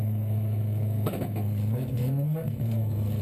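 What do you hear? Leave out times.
A track car's engine heard from inside its caged cabin: idling steadily with a brief blip of the throttle, some revving as it moves off.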